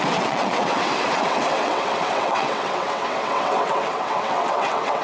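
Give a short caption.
Passenger express coaches passing at speed close by, a loud steady rush of wheel and rail noise.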